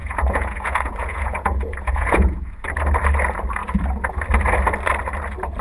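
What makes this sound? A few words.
paddling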